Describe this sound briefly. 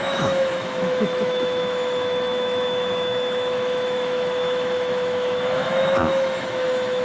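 Vacuum cleaner running with its hose nozzle at a puppy's mouth, the suction making a steady tone over a hiss.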